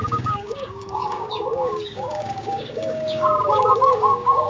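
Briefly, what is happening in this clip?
Zebra dove (perkutut) cooing.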